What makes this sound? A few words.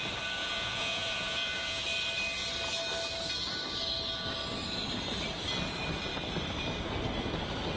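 steam train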